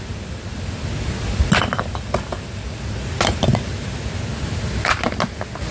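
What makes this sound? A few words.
wood chopping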